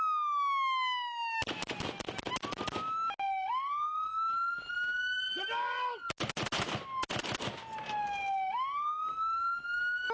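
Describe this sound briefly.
Police car siren sounding, cycling between long wails that rise and fall slowly in pitch and stretches of fast pulsing.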